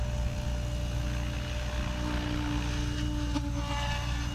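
SAB Raw 700 electric RC helicopter in a low hover: the main rotor blades drone steadily over the whine of the electric motor, and a higher steady tone joins about two seconds in. Its tail gyro gain is set too high in normal mode.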